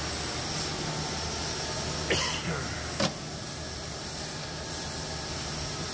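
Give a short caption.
Steady low hum of a fabrication shop.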